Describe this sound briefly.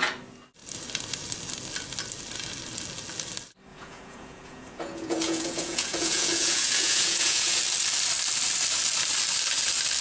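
Halved cherry tomatoes and garlic cloves sizzling in hot olive oil in a nonstick frying pan.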